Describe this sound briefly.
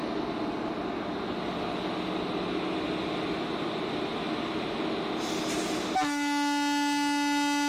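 Indian Railways train at standstill with its engine running steadily.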